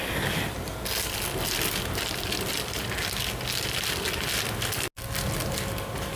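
Thin plastic sheet crinkling and rustling faintly as a wooden rolling pin rolls soft khoya dough flat inside it. The sound cuts out for an instant about five seconds in.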